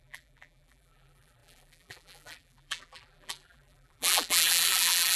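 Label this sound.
power tool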